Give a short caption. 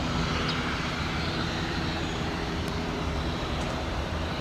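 Airbus A319 jet engines running at taxi power, a steady hum with droning tones.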